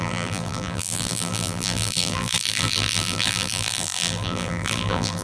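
Small kitchen knife peeling and trimming an onion held in the hand: a string of short, crisp scrapes and clicks as the blade cuts through the dry skin, over a steady low hum.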